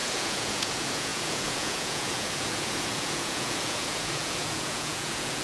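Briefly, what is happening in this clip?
Sir John Falls, a waterfall pouring into a pool, rushing steadily.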